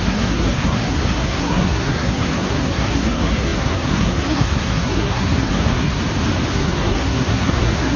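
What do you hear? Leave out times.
Steady rush of a mountain stream's white water in a narrow rocky canyon, an even noise with no breaks.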